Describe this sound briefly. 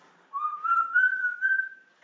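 African grey parrot whistling.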